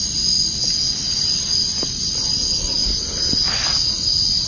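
Steady, high-pitched chorus of night insects. There is a short soft noise about three-quarters of the way through.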